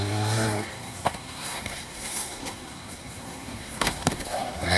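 A cow gives a short, low, closed-mouth moo in the first second, rising and falling slightly in pitch. After that only faint rustling and a few light clicks.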